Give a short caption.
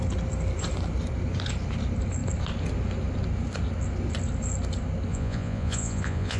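Dachshund puppy chewing on a fabric flip-flop strap: faint, scattered clicks and snaps of teeth on the strap.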